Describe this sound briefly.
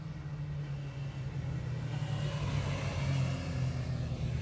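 Several motorcycles riding past through a bend, their engine notes rising and falling as they accelerate and change gear.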